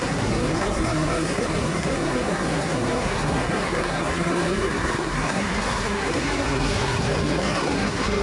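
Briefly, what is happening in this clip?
Sand buggy engine running while driving over sand, its pitch rising and falling with the throttle, under a steady rushing noise.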